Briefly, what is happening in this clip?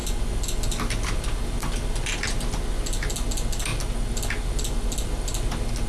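Computer keyboard keys clicking irregularly as Blender shortcuts (F, A, Shift) are pressed, over a steady low hum.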